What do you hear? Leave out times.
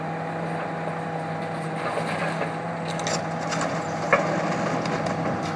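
Grapple excavator's engine and hydraulics run with a steady drone and whine while it handles sheet-metal cooling-tower parts.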